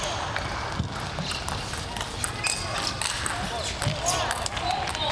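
Table tennis ball clicking sharply off rackets and the table during a rally, over the steady hubbub and voices of an arena crowd.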